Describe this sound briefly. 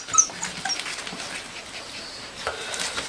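Five-week-old English Bull Terrier puppies whimpering.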